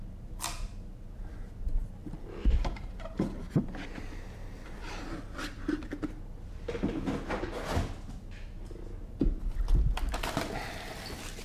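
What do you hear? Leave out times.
2017 National Treasures trading-card boxes being handled and unwrapped.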